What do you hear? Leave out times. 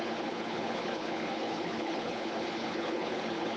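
Kitchen range hood fan running with a steady whir and low hum, over food sizzling in a skillet on the stove.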